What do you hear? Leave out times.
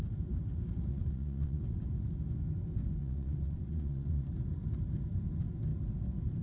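Steady deep rumble heard inside the cabin of a Boeing 777-300ER rolling on the runway: its GE90 engines and the wheels on the concrete.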